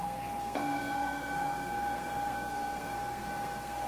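A meditation bell struck once about a second in, ringing on with several tones over a steady tone that was already sounding. It closes the meditation practice.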